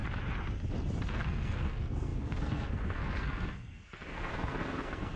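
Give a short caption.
Wind rushing over an action camera's microphone as a Canyon Strive enduro mountain bike descends a rocky dirt trail at speed, with the tyres rolling and the bike rattling over the ground.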